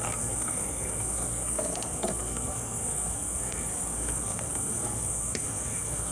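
Wire strippers snipping insulation off the ends of a refrigerator's compressor and hard-start-kit leads: a few faint ticks, then two sharp clicks about a second and a half apart near the end, over a steady high hiss.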